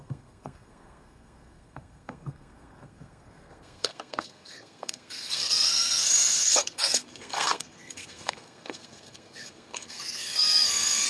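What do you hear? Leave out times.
Cordless drill drilling into the car's black plastic sill trim in two short runs, each a whine that rises quickly to a steady speed. Faint clicks and rustles of handling come before the first run.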